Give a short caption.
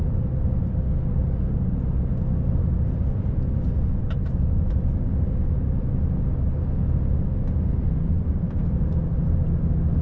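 Volvo FH540 truck's 13-litre six-cylinder diesel running steadily under way, a continuous low hum over the rush of tyres on the road.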